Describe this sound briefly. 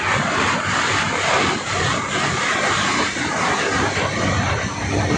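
Steady road, wind and engine noise of a vehicle driving along a city road, heard from on board.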